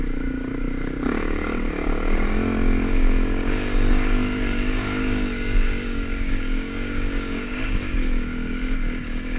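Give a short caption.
Honda CRF250L's single-cylinder four-stroke engine running under load on a dirt trail, the throttle opening and closing.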